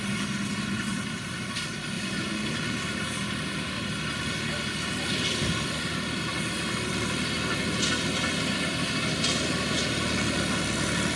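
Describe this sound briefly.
Tractor engine and PTO-driven Krone V 150 XC variable-chamber round baler running steadily at work: a dense mechanical hum with a few sharp clicks.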